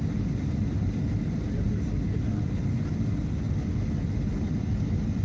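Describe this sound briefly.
Steady airliner cabin noise during the descent to landing: a constant engine and airflow rumble, heavy in the low end, with a fainter hiss above it, heard from inside the cabin.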